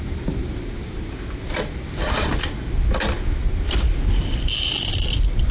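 The Briggs & Stratton engine of a Generac G23 pressure washer is pulled over with its recoil starter: four short rasping strokes about half a second to a second apart, over a low rumble. A brief hiss follows near the end.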